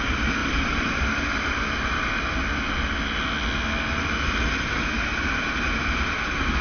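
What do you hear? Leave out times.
Small vintage motorcycles running steadily at cruising speed in a group, heard from one of the bikes, with a continuous engine drone and low wind rumble.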